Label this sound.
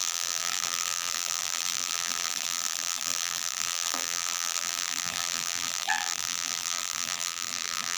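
frying oil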